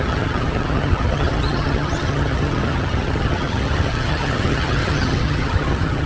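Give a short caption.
Steady city street traffic noise.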